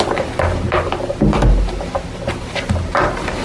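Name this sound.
desk handling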